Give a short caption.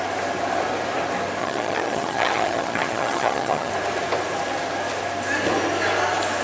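Indoor ambience of an underground station reached by escalator: a steady low hum under indistinct voices, scattered clicks and footsteps, in a reverberant hall.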